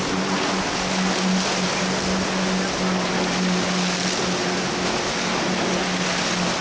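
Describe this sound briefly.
Outboard engines of a Freeman sport-fishing catamaran running with a steady drone as it pushes through choppy inlet water, over the constant rush and splash of waves and wake.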